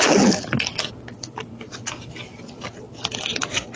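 Trading cards and a foil card pack being handled on a table: a brief rustle at the start, a few light scattered clicks, then the crinkle and crackle of the pack's foil wrapper from about three seconds in as it is picked up and torn open.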